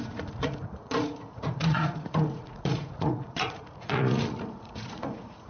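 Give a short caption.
Irregular knocks and thuds of objects being handled and set down, some with a short ring after them.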